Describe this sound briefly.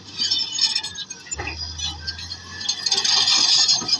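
Komatsu D155A crawler bulldozer at work: steel tracks squealing and grinding over rock and soil, with the diesel engine running underneath.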